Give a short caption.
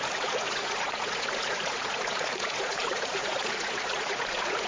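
Running water of a small stream, a steady even rush with fine splashing crackle and little deep rumble.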